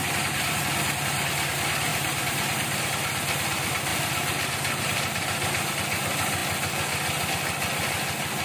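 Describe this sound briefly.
Log band sawmill running, its blade cutting lengthwise through a teak log on the carriage.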